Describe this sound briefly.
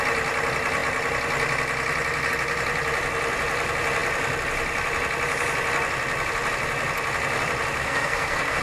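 Rear-mounted Scania DS9 8.5-litre six-cylinder turbo diesel of a Scania K92CR coach running under way, heard from inside the passenger cabin with road noise.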